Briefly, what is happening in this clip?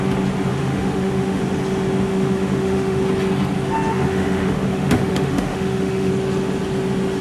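BKN-S82 soft-serve ice cream machine, with its twin compressors and motors, running with a steady hum while it dispenses continuously.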